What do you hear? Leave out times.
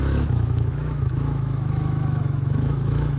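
ATV engine running under changing throttle as it is ridden along a rough trail.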